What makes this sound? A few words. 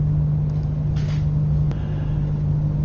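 equipment hum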